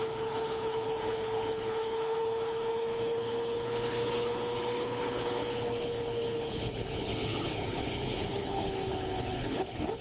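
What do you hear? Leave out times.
Mazda 787B's four-rotor R26B Wankel rotary engine heard from on board.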